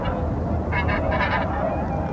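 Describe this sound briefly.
Waterfowl calling: many short honking calls, repeated and overlapping throughout.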